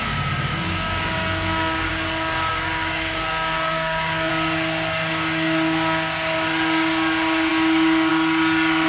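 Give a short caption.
Electric motor of a window-profile copy router running with a steady high whine as it machines a white window-frame profile.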